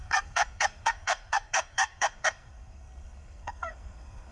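Turkey yelping: a loud, close run of about eleven yelps at roughly four a second, then two fainter notes about a second later.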